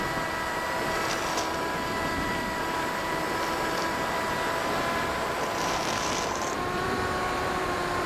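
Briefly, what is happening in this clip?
Model airplane's motor and propeller heard from the onboard camera.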